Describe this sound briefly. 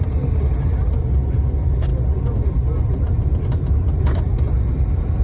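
Steady low engine and road rumble of a moving vehicle, heard from inside it.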